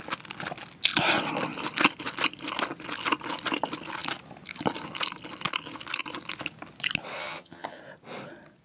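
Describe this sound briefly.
Close-miked eating of rice and pork kimchi stew.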